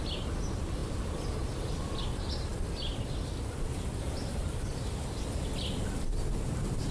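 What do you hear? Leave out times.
Forest ambience: many short, high bird chirps and calls scattered throughout over a faint low rumble, which swells briefly a few times.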